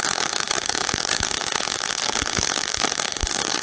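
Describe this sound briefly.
MIG welding arc in globular transfer (0.030 wire, 75/25 argon-CO2 gas, 20.5 volts, 275 inches per minute wire feed) burning steadily.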